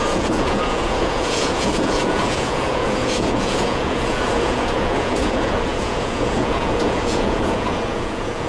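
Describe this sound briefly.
Tobu 6050 series electric train running, heard inside the car: a steady rumble with wheels clacking over rail joints.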